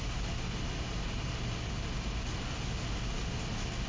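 Steady room tone: a continuous low hum with a faint hiss, no distinct events.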